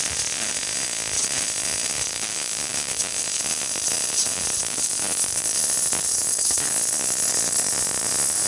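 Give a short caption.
MIG welding arc with solid hard wire laying the root pass on a 5-inch pipe joint.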